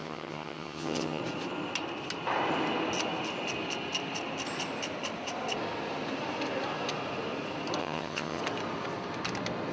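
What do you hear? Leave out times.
Scattered light metallic clicks and clinks of a hand wrench and loosened bolts being worked on a MaK marine diesel engine's cylinder-head fittings, irregular and unhurried over a low steady background.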